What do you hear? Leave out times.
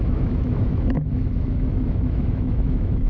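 Wind noise on the microphone over a steady low rumble of moving along wet streets.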